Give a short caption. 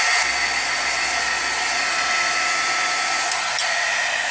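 Handheld craft heat tool blowing hot air to dry wet watercolor paint on the paper.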